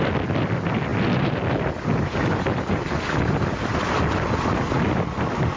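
A small 600 mm narrow-gauge locomotive running as it pulls its passenger car along, with wind buffeting the microphone over the engine's low rumble.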